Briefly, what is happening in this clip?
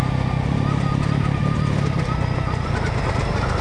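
Stark Varg electric dirt bike ridden along a dirt trail: a faint electric-motor whine that rises and falls with the throttle, over a steady rumble of tyres, chain and riding noise.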